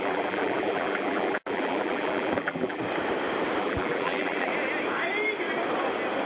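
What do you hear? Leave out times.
Loud, steady rushing of whitewater rapids on a small river running high with snowmelt and rain.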